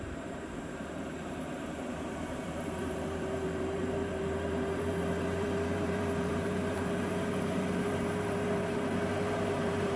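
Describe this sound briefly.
Heavy Volvo FH16 coal-haul trucks with 16-litre straight-six diesels driving past under load, engines running loud and steady.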